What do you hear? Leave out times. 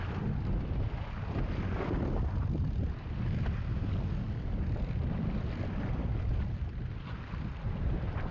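Outboard boat motors running steadily at trolling speed, a continuous low rumble, with wind buffeting the microphone in uneven gusts.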